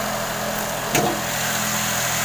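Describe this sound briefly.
Small kei car's engine idling steadily.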